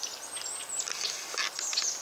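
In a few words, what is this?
goldfinch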